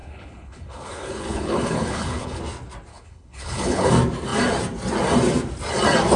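Sheet-steel piece being filed by hand, a scratchy rasping in strokes: one long stroke, then several shorter, louder ones in the second half.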